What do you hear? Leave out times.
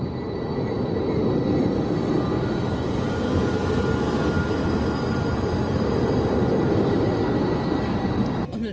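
Electric trams on street track: a low-floor tram runs in alongside the platform close by, with loud wheel-on-rail rumble and a steady high whine.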